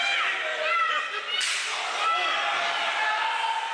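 Ringside spectators shouting during a wrestling match, with a sudden loud slam about one and a half seconds in as a body hits the ring.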